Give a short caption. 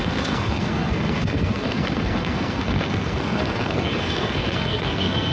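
Steady rushing noise of wind buffeting the phone's microphone over the swollen, fast-flowing floodwater of a flooded river.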